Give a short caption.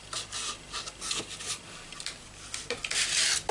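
Hand-cranked Sizzix Big Shot die-cutting machine feeding a die and cardstock between plastic cutting plates through its rollers, with irregular clicks, knocks and rubbing from the crank and the plates.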